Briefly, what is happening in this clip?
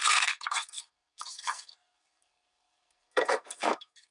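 Paper being handled and crinkled in irregular bursts, with a handheld circle paper punch being loaded and pressed to cut a paper circle.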